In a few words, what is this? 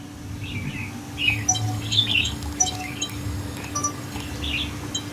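bird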